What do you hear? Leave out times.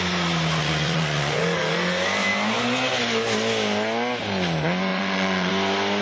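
Rally car engine at full throttle.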